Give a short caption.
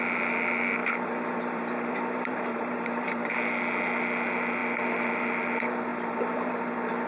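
Steady hum of aquarium equipment with water bubbling from an air-bubble curtain.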